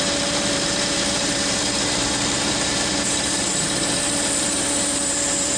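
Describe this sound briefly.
Liebherr R 950 Demolition excavator's diesel engine and hydraulics running steadily.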